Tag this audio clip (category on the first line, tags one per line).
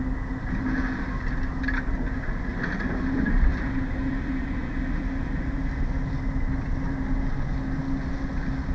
Soundscapes > Nature
data-to-sound
phenological-recording
alice-holt-forest
natural-soundscape
soundscape
weather-data
Dendrophone
sound-installation
artistic-intervention
nature
field-recording
modified-soundscape
raspberry-pi